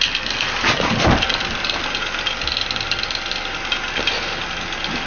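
Stepper motors of a mini drawing laser projector chattering with rapid fine ticks as they swing the mirror to draw line patterns. A single soft knock about a second in.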